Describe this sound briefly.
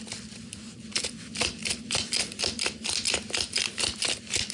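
Hand-held salt grinder being worked.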